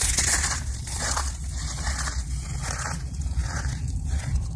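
Ruffles Double Crunch ridged potato chips crushed by hand and crumbled: a run of crunching and crackling, loudest at the start and getting fainter.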